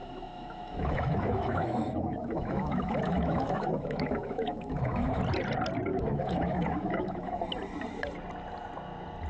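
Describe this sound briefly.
A commercial diver breathing in a surface-supplied diving helmet underwater.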